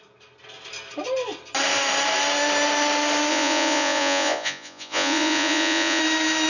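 Electric drill motor running at a steady speed in two runs of about three seconds each, with a half-second stop between them and a short blip of the trigger just before the first.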